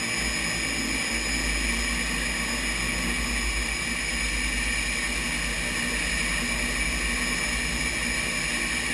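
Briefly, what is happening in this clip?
Floatplane engines and propellers running steadily as the plane taxis on the water, with a high steady whine over a low rumble.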